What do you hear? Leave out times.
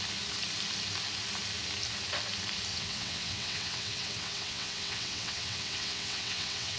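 Ridge gourd peel, ridge gourd pieces and green chillies sizzling steadily in hot oil in a pan.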